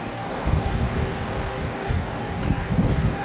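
Electric box fan running on power from a 400-watt inverter, with a steady motor hum. From about half a second in, its airflow buffets the microphone in uneven gusts.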